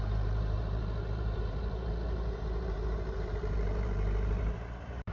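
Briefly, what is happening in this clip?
Heavy diesel engine of construction machinery running steadily, with a strong low drone.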